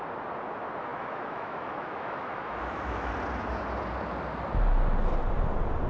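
Cinematic soundtrack bed: a steady, wind-like wash of noise, joined about two and a half seconds in by a deep bass rumble that jumps louder about four and a half seconds in.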